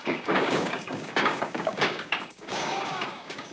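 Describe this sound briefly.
Two men fighting hand to hand, grunting and crying out with effort, with repeated thuds and knocks as bodies hit the couch and furniture.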